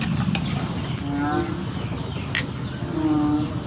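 A high, steady insect trill sets in about a second in. Soft hen clucks come twice, and a few sharp clicks sound from a metal spoon working paste in a wooden mortar.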